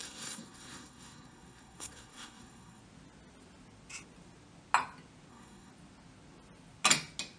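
Spinach leaves rustling as they are pushed into a blender jar, then a ceramic bowl knocking against a serving tray and its dishes: two sharp clinks about two seconds apart, the second the louder.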